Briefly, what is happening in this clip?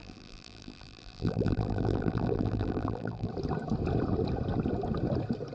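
Scuba diver breathing through a regulator underwater.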